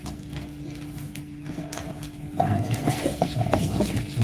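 Hands kneading soft, sticky dough in a metal bowl: irregular soft squishing and tapping, busier in the second half, over a steady faint hum.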